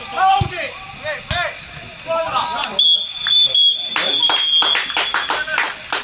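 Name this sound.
referee whistle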